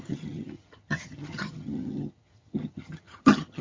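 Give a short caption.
Red fox calling.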